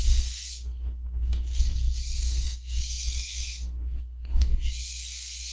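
Steady high hiss over a low hum, the hiss dropping out briefly about half a second in and again near the end, with a few faint clicks.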